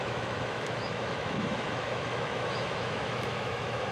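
Steady rushing roar of water pouring through the open spillway gates of a small river dam in heavy spring runoff.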